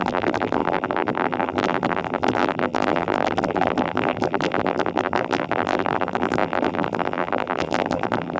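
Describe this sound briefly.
Large aerial fireworks display, many shells bursting in rapid succession so that the bangs run together into a continuous loud barrage.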